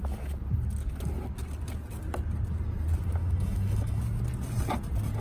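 Vehicle engine running with a steady low hum. Two sharp clicks, about two and a half seconds apart, come from the lower-anchor strap's metal hook being worked against the plastic car seat base as it is threaded through.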